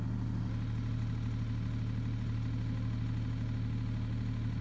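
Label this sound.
model aircraft engine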